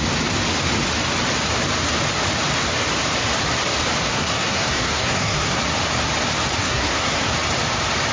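Heavy rain falling steadily, an even hiss with no change in level.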